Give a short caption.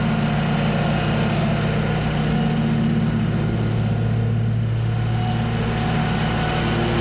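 Zero-turn lawn mower's engine and spinning blades running steadily while cutting grass.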